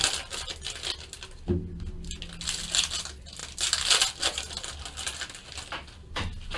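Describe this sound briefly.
Shiny foil wrapper of a Topps Tribute baseball card pack crinkling and tearing as it is worked open by hand, with two sharp knocks along the way.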